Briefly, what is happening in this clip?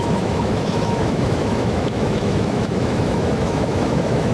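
Fast mountain stream rushing steadily over rocks.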